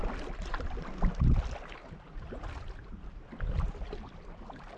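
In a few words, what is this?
kayak paddling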